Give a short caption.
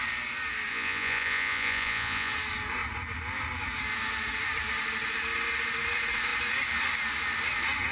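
Motocross dirt bike engine under hard riding, its pitch climbing and dropping again and again as the rider accelerates and shifts, with heavy wind rumble on the helmet-mounted microphone.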